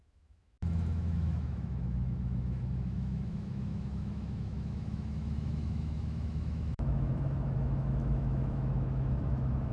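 Pickup truck driving, heard from inside the cab: a steady low engine drone with road noise. It starts abruptly about half a second in, jumps in sound about six and a half seconds in, and cuts off abruptly near the end.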